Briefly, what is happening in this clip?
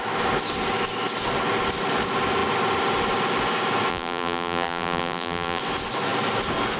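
Automatic steel wire ring forming and welding machine running: a steady mechanical hum holding several even tones, with many short clicks and clacks.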